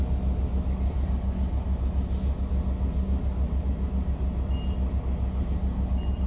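Cummins ISL9 diesel engine of a New Flyer D40LFR transit bus droning steadily under way, with low road rumble, heard from inside the passenger cabin.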